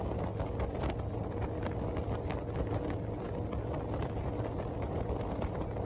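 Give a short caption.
Wind buffeting the microphone in steady gusts over the constant drone of motorcycles riding at highway speed.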